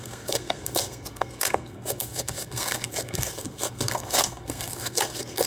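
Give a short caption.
Pink slime being squeezed, stretched and poked by hand, giving off rapid, irregular wet clicks and pops as air pockets burst.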